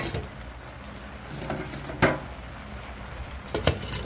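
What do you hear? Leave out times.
Sticks of hardwood charcoal set one by one onto a kettle grill's wire grate, clinking against each other and the metal. There are about five separate knocks.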